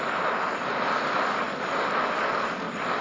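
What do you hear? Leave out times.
Steady roar of a pressurized camping stove's burner under a frying pan, with an omelette sizzling in the oil.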